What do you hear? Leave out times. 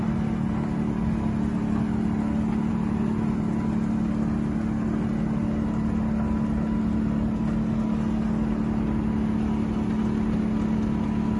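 A steady mechanical hum with a strong low tone and overtones above it, unchanging in pitch and level throughout.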